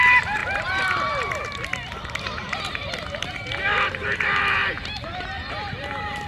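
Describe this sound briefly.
Several high-pitched voices, children and spectators, shouting and calling out across an open sports field, overlapping and unscripted.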